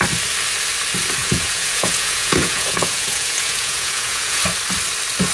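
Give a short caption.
Goat meat and spices sizzling as they fry in a frying pan while a spatula stirs them. Scattered clicks and scrapes of the spatula against the pan come through the steady sizzle.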